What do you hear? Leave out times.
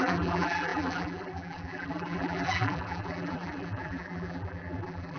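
Ride-on miniature railway locomotive running along its track, its sound fading steadily as it moves away.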